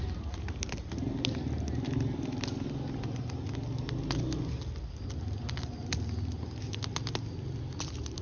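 Large open wood fire burning: a steady low roar of flames with scattered sharp crackles and pops from the burning logs.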